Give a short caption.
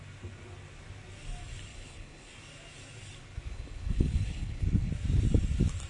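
Cooked crab shell being picked and broken apart by hand, with crackles over a steady hiss.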